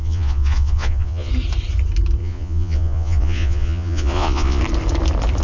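Crinkling of a plastic snack wrapper and small handling clicks as a child eats, with a thicker burst of crinkling about four and a half seconds in, over a steady low rumble.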